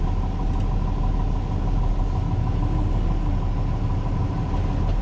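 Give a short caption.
Peterbilt 337 tow truck's Cummins diesel engine running steadily, heard from inside the cab as the truck moves slowly with a bus in tow.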